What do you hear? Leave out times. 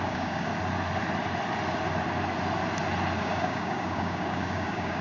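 Heavy diesel earthmoving machinery running continuously under work.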